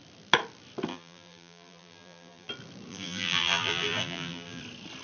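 Filtered blue nitric-acid solution being poured into a glass beaker: a splashing trickle that starts about two and a half seconds in, swells, then tapers off. Two short knocks come before it, under a second apart.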